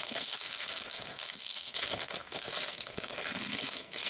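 Foil wrapper of a Pokémon TCG booster pack being torn open and crinkled by hand, a dense run of crinkling and tearing.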